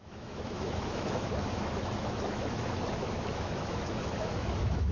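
Running water, like a stream, fading in over the first half second and then steady, with a deeper swell near the end.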